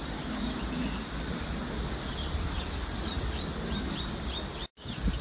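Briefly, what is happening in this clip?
Outdoor ambience: a low rumble with a steady high drone, and faint chirps of small birds.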